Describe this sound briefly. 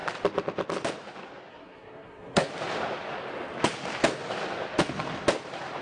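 Multi-shot consumer fireworks barrage (Bonfireworks "The Wave") firing.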